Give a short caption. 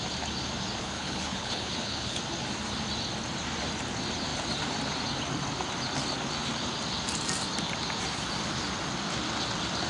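Electric-converted Ford F-150 driving over a dirt lot: a steady rush of tyre and wind noise.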